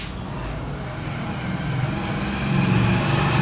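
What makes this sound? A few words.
hose fitting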